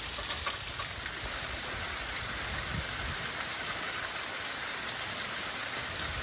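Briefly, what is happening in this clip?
Heavy thunderstorm rain falling with a steady hiss.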